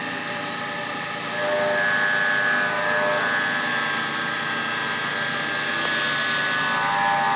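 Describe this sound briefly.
CNC milling machine cutting an aluminium block with an end mill under flood coolant: a steady spray hiss and machine noise.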